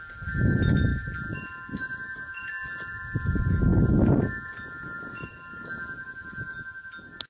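Wind chimes ringing in the breeze, several tones sounding and overlapping. Two louder gusts of wind buffet the microphone, about half a second in and again around three and a half seconds in. The sound cuts off abruptly near the end.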